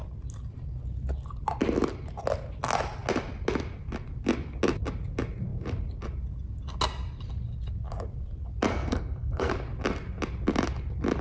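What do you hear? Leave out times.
Dry, crisp crunching as a block of white chalk is bitten and chewed: sharp cracks come in several dense clusters, with sparser chewing clicks between them.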